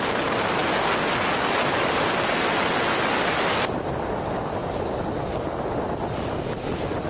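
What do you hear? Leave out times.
Strong wind buffeting the microphone over breaking surf waves.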